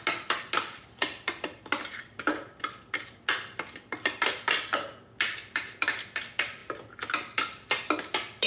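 Quick repeated knocks and scrapes, about three or four a second, as chopped herbs are scraped and tapped out of a food processor bowl into a stainless steel mixing bowl. Near the end the metal bowl gives a brief ringing clink.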